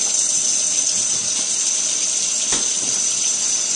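Kitchen tap running steadily into the sink, a continuous hiss of flowing water.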